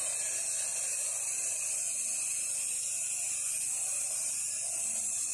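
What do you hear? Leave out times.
Pressure-washer gun spraying a narrow fan of sodium hypochlorite wash solution up onto vinyl siding: a steady hiss, with the pressure washer's steady machine hum underneath.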